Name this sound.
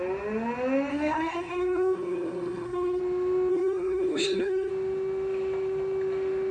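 siren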